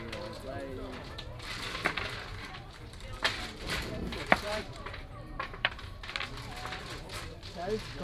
Liyu (Carp) Mountain Park - in the Park
Dialogue among the elderly, Singing sound, Old man playing chess, Binaural recordings, Zoom H4n+ Soundman OKM II ( SoundMap2014016 -5)